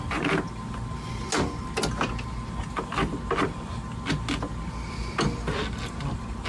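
Scattered light clicks and taps of metal fuel-line fittings and hand tools being handled, with one sharper knock about a second in.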